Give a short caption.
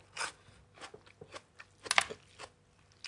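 Close-miked mouth sounds of someone eating: steady chewing with many small wet clicks, broken by about five louder, sharper crunches as crisp food is bitten.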